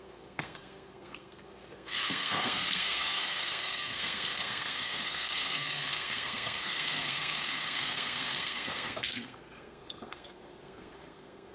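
Kitchen tap running into a stainless steel kettle, filling it with water. The flow starts suddenly about one and a half seconds in and is shut off about seven seconds later.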